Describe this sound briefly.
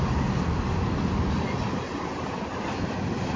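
Freight train cars rolling past: a steady rumble and clatter of steel wheels on the rails.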